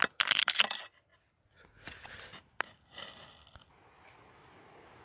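Close handling noise: loud crackling and rustling in three bursts over the first four seconds, with a sharp click between the second and third, then a faint steady hiss.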